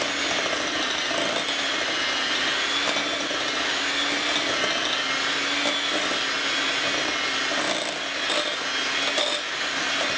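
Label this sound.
hand mixer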